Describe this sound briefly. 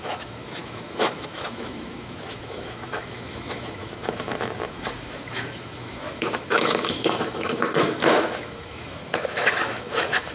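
Plastic welding helmet being handled and reassembled by hand: scattered light clicks, taps and rubbing of plastic parts as the threaded knob on the side of the shell is turned.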